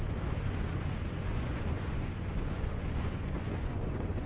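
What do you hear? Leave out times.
Motorcycle cruising at a steady speed: the engine's low hum holds an even pitch under loud wind buffeting on the microphone.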